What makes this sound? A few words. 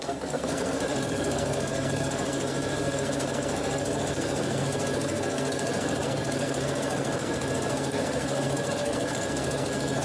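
sewing machine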